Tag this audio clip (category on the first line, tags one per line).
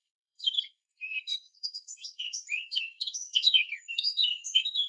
Sound effects > Animals
Bird
birds
blackcap
chirp
field-recording
morning
nature
songbird